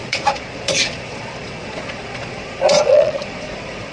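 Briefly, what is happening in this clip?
A cooking utensil stirring noodles in a large aluminium wok, with a few sharp clinks against the pan.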